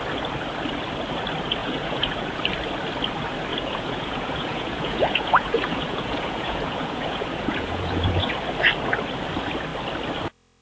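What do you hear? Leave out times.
Steady low hiss of pond ambience picked up by a trail camera's microphone.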